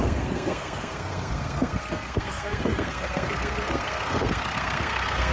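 Tractor engines running as decorated tractors drive slowly past, a steady low hum, with two short sharp clicks about two seconds in.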